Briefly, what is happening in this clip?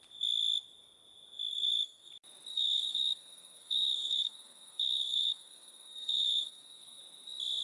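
Cricket chirping at night.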